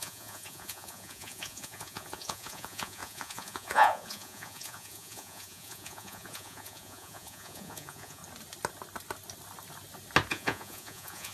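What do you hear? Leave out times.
Minced garlic sizzling and crackling in hot olive oil in a frying pan over medium heat, against the bubbling of a pot of boiling pasta.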